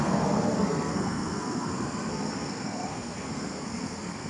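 Steady rumbling background noise, loudest at the start and slowly fading, with a steady high-pitched hiss above it.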